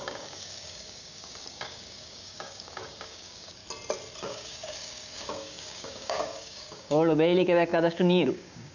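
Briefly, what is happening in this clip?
Chopped watermelon rinds dropped into hot oil in a steel pan, setting off a loud sizzle that starts suddenly and slowly dies down as the pieces are stirred, with scattered clinks of a steel spoon against the pan.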